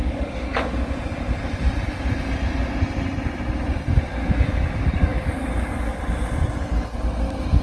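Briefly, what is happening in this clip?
Diesel engine of a Cat 312 hydraulic excavator running steadily under load while digging and loading a dump truck, a constant engine drone with an irregular low rumble of wind on the microphone.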